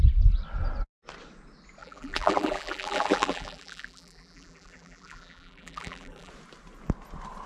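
A perch splashing into the river as it is let go, about two seconds in, followed by faint trickling. Before that, a low rumble on the microphone cuts off abruptly about half a second in.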